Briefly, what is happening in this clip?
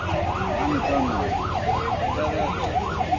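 A siren warbling quickly.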